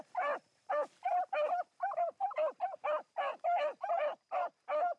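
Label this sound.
dog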